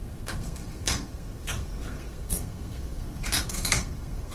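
Seafood-boil eating sounds: a scattered string of short, sharp clicks and snaps from shells and mouths, with a quick cluster of them a little before three and a half seconds in.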